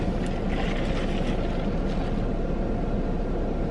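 Steady low rumble inside a car's cabin, from the car's engine idling and its ventilation running.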